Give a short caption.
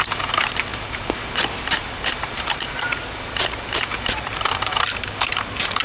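Light, sharp, irregular clicks and taps of small metal hardware and tools being handled on a cabinet door, such as hinges and a combination square, in a quiet small room.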